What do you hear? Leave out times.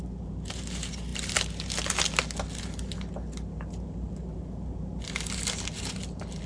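Plastic crinkling as a clear bag of tinsel flash and its strands are handled.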